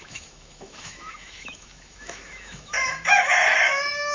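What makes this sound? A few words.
rooster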